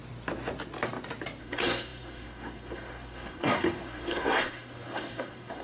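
Plastic drive-bay cover being fitted onto the underside of a Dell laptop, then the laptop being turned over and set down: a string of light clicks and knocks, the two sharpest about two seconds and three and a half seconds in.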